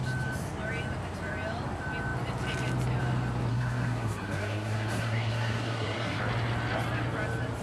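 A vehicle's reversing alarm beeping about twice a second, steady and high-pitched, over its engine running; the engine note shifts down about halfway through.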